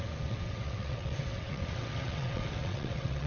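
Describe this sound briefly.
Loaded Norfolk Southern coal hopper cars rolling past at close range: a steady, heavy rumble with rapid wheel clicks over the rail joints.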